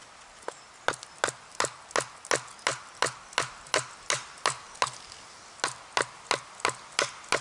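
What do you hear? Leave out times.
A wooden log mallet striking the handle of a carving chisel, cutting into a split log.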